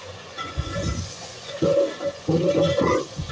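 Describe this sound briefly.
A steel spoon stirring chopped tomatoes and fried onions in hot oil in a metal pot, frying and scraping against the pot.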